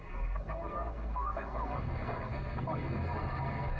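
A person talking, with the car's steady low engine and road hum underneath, heard inside the car.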